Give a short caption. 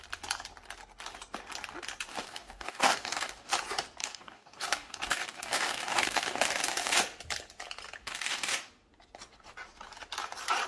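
A thin cardboard LEGO set box being handled and torn open along its perforated flap.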